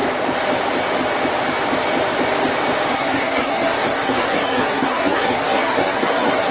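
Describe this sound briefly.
A trawler's machinery running steadily on deck: a loud, constant mechanical noise with a fast, even pulse and several steady tones.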